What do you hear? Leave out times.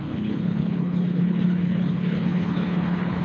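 Suzuki Satria FU 150's single-cylinder four-stroke engine idling steadily and smoothly, freshly rebuilt.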